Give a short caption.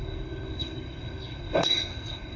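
Golf driver striking a teed ball.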